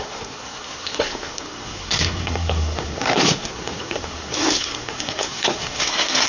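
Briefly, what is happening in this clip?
Clear plastic shrink-wrap on a cardboard card-deck box crinkling and tearing as it is picked at and peeled off by hand.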